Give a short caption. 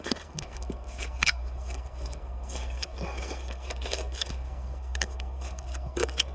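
A small metal hand digging tool scraping and jabbing into dry, stony soil.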